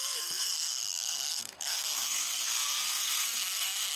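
Line-counter baitcasting reel being cranked hard against a snagged fish, a steady mechanical whirring hiss that breaks off briefly a little under two seconds in.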